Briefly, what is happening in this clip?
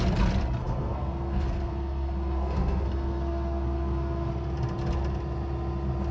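Excavator engine running steadily under load while digging a ditch.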